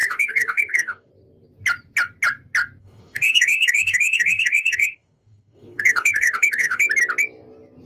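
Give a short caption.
Yellow-vented bulbuls (trucukan) calling in long, rapid trills of repeated bubbling notes.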